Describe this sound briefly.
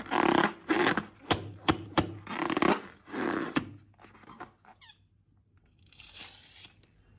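Slime-filled rubber balloon being handled.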